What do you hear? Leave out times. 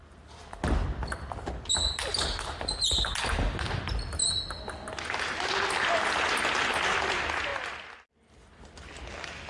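Table tennis rally in a gym: quick sharp clicks of the plastic ball on bats and table, with short high squeaks of shoes on the wooden floor. Between rallies there are stretches of hall noise and voices.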